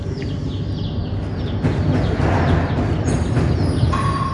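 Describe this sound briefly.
Repeated short, high falling chirps from animals, over a steady background hiss.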